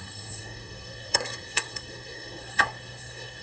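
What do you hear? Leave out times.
Sharp metallic clicks and knocks of a long socket wrench working the cylinder head bolts loose: a few separate clicks.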